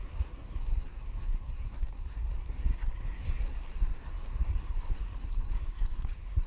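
Walking footsteps jolting a body-worn action camera: a continuous run of low, uneven thumps and rustle. A car passes on the street about halfway through.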